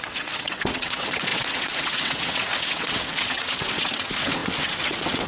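Sheep hooves crunching through crusted snow and slush as the flock hurries along: a dense run of small crunching steps that builds over the first couple of seconds, with one sharp knock about a second in.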